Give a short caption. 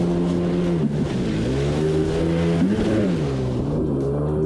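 Jet ski engine running at speed. Its note holds steady.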